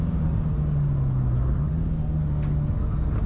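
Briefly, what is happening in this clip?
Car engine under hard acceleration, its pitch climbing through each gear and dropping back at the shifts, easing off for corners a couple of times.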